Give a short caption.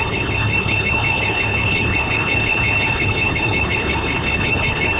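Level-crossing audible warning alarm sounding without a break, a high, rapidly warbling tone, as the crossing's red lights flash for an approaching train.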